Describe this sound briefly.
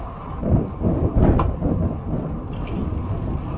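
Road bicycle rolling on asphalt, heard from a bike-mounted camera: steady wind rush on the microphone with tyre and road noise.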